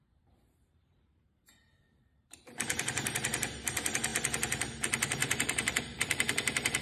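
Cam-driven pulse-braking mechanism on a bicycle wheel: the brake is pushed on and off the spinning wheel's rim in a fast rattle of knocks, about ten a second. It starts about two and a half seconds in and runs in stretches of about a second with brief dips between them. This is the on-off braking meant to keep the wheel from locking.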